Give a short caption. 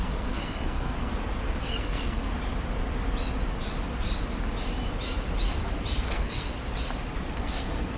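Small birds chirping in short repeated bursts of high notes.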